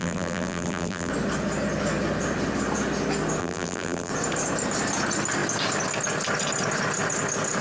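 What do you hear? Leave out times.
A Mercedes W210 E300 Turbodiesel's turbocharged inline-six diesel starts after glow-plug preheating.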